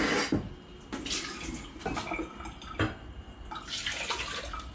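Kitchen tap running into a coffee cup, shut off about half a second in, then water poured from the cup into a pot, with a few light knocks of the cup against the pot.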